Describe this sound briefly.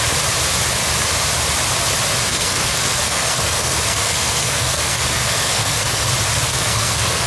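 Steady rush and splash of water: a shallow landscaped stream running over rocks, giving way to an artificial rock waterfall pouring into a pool.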